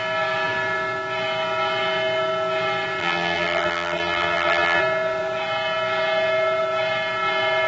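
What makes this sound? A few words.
church bell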